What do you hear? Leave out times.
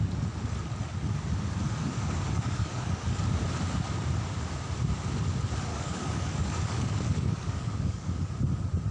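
Wind buffeting the microphone in a steady low rumble, with small sea waves washing and breaking in the shallows.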